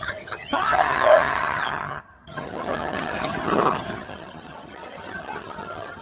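Laughter, broken by a brief dropout about two seconds in.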